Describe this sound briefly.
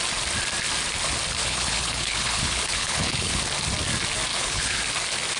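Water jetted up by the Eco Pond Rescue Hippo fountain falling back onto the pond surface, a steady splashing hiss.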